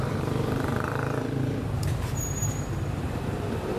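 A motor vehicle engine running steadily, with a brief high-pitched squeal about two and a half seconds in and a single sharp click just before it.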